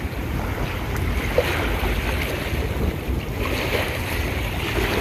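Wind buffeting the microphone over the steady wash of bay water against shoreline rocks.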